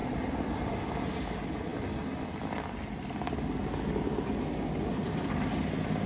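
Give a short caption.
Large firefighting helicopter, an Erickson S-64 Air-Crane, flying overhead: steady rotor noise with a high turbine whine.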